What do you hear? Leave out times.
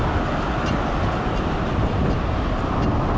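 Road traffic passing close by: a steady rumble and tyre hiss that swells as cars and a bus go past.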